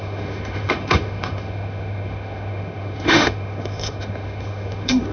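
A utility knife and a small wooden staircase piece being handled on a cutting mat: two sharp clicks a little after half a second in, a short scrape a little past halfway as the blade goes to the wood, and a faint tick near the end.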